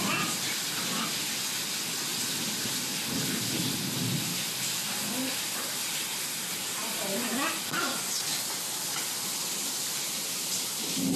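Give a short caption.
Steady hiss of rain during a night storm.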